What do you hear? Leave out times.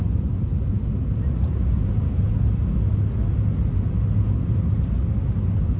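Steady low rumble of an E5 series Shinkansen bullet train, heard inside the passenger cabin while running at about 315 km/h.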